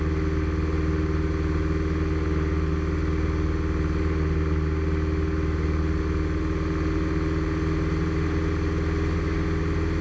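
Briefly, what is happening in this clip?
A light aircraft's engine and propeller running steadily in level flight, heard from inside the cabin.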